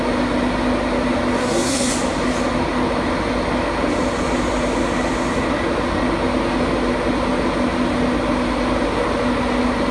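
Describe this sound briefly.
Class 91 electric locomotive humming with several steady tones, from its traction equipment and cooling fans.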